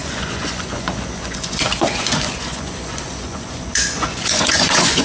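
Small plastic and metal clicks from parts of a removed truck steering column being pried and handled with hand tools. A couple of sharp clicks come about two seconds in, then a run of clattering and scraping starts near the end.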